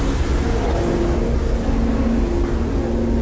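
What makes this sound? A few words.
engine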